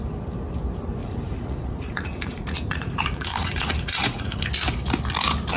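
A bichon frise chewing dry kibble from a ceramic bowl: a quick, irregular run of crisp crunches that starts about two seconds in and grows busier toward the end.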